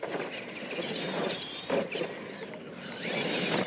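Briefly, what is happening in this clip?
Electric R/C monster trucks racing flat out over dirt and small ramps: motor whine rising and falling with the throttle, with repeated knocks as the trucks hit and land off the ramps.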